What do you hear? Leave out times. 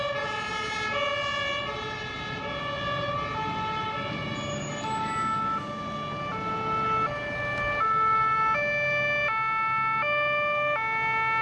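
German two-tone fire-engine horn (Martinhorn) sounding its alternating high-low pattern as fire engines drive off on a call, with engine and road noise underneath.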